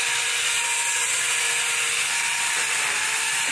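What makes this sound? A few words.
chainsaw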